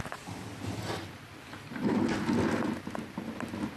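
Plastic toys being handled on a play mat: a few sharp clicks and knocks, with a short low rumble about halfway through.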